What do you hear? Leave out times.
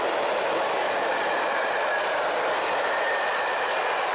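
Open coal gondola wagons of a freight train rolling past close by: a steady clatter of wheels over the rail joints with now and then a faint wheel squeal.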